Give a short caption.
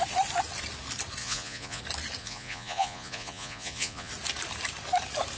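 Golden snub-nosed monkeys calling.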